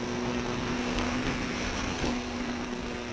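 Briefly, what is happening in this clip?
Electric motor and propeller of an E-flite Apprentice RC trainer plane in flight, a steady buzzing hum heard from a camera on the airframe under a loud rush of air over the microphone.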